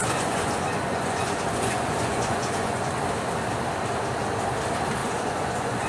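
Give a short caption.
Cabin noise of a Scania K310UB bus with Volgren Optimus body cruising on a highway: steady engine and road noise.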